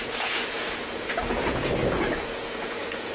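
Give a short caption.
Dog shifting and settling in a fabric dog bed: a few soft clicks.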